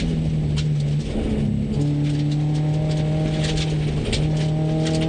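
Subaru rally car heard from inside the cabin at speed on gravel: the engine drones at a steady pitch over road and tyre noise, dropping out briefly twice as the car slows for a corner.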